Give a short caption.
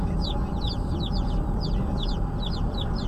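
Steady road and engine drone of a moving car, heard from inside the cabin.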